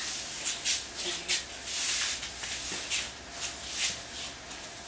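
Martial-arts belt and uniforms rustling in an irregular string of short, soft brushing sounds as a belt is wrapped around a student's waist and tied.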